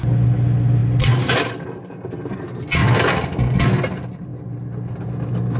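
Three sharp pops, like little firecrackers, as live .22 LR rimfire cartridges cook off inside a running microwave oven. The oven's steady low hum runs underneath.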